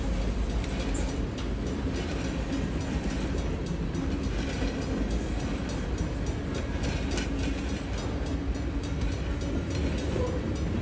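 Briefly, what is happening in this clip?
Freight cars of a Union Pacific manifest train rolling slowly past, a steady rumble with the clickety-clack of wheels over the rail joints.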